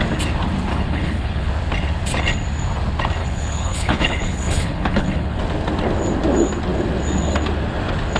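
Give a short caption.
Alishan Forest Railway narrow-gauge train running: a steady low rumble from the wheels and running gear with scattered clicks.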